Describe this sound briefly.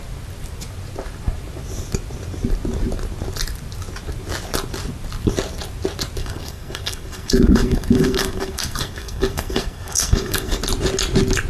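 Close-miked chewing and biting of chole and kulcha bread, with crisp crunches as cucumber slices are bitten.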